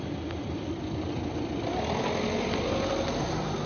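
Steady rumble of street traffic, with a vehicle engine hum growing a little louder from about halfway through.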